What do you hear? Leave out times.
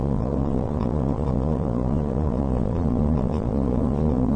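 Cabin noise of a moving car.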